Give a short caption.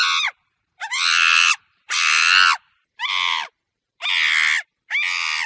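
Monkey screaming.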